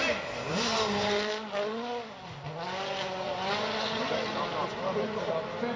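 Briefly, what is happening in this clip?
Citroën C3 WRC rally car at full throttle.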